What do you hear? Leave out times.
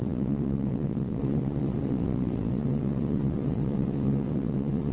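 Steady low cabin noise inside an Airbus A320-214 in descent: its CFM56 engines running and air rushing past the fuselage, heard from a window seat.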